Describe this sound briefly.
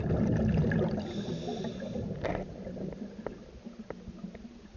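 Scuba diver breathing through a regulator, heard underwater.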